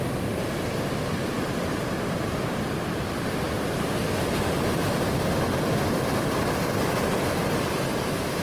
竹安里, Toucheng Township, Yilan County - Sound of the waves
Sound of the waves, On the beach
Zoom H2n MS+XY